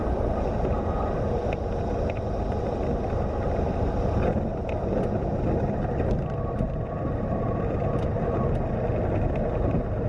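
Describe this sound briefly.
Cessna 172's piston engine and propeller running steadily with wind rush, heard from inside the cockpit during the landing approach and rollout.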